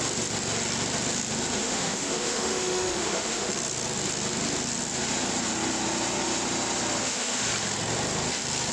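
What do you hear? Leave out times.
LASKI F500H stump grinder running steadily under load, its cutter wheel grinding into an ash stump and throwing out wood chips.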